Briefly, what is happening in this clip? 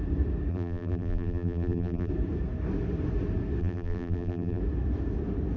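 Interior running sound of a Yokohama Subway 3000R train with Mitsubishi IGBT-VVVF traction equipment, pulling into a station: wheel-and-rail rumble with a steady high tone. The motor tone falls in pitch as the train brakes, and the sound eases off as it comes to a stop.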